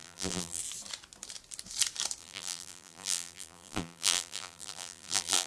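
A trading-card pack wrapper being torn open and crinkled: irregular crackling and rustling, with several louder, sharper rips.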